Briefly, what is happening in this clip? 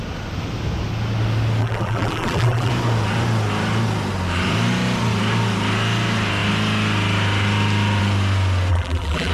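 A modified 4x4 jeep's engine running steadily at low revs as it drives through a shallow stream, with water splashing around the tyres.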